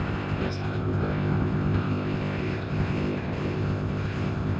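2006 Dodge Ram diesel pickup's 5.9-litre Cummins inline-six running steadily while the truck sits stopped at the end of a sled pull.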